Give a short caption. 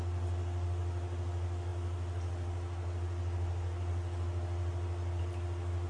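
A steady low hum with a few constant tones over it, unchanging throughout.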